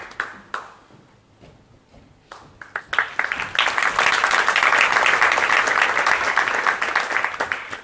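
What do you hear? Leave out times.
Theatre audience applauding, in two rounds.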